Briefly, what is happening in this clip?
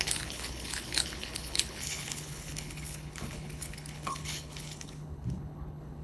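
Pepper grinder being twisted, a run of quick crackling clicks as the peppercorns are crushed.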